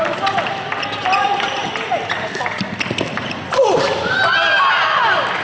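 A badminton rally: sharp racket hits on the shuttlecock and short squeaks of shoes on the court. A loud hit about three and a half seconds in ends the point, followed by about a second of players shouting in celebration.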